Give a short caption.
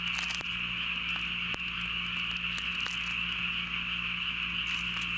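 Dense chorus of frogs calling continuously, with scattered faint clicks and crackles over it.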